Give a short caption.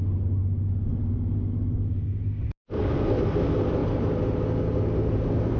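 Tuk-tuk engine running steadily as the vehicle drives along, a low hum.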